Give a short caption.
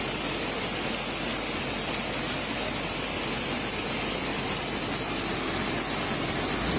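Muddy floodwater rushing in a torrent, a steady, dense rush of noise.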